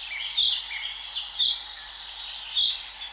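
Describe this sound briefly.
Several wild birds singing.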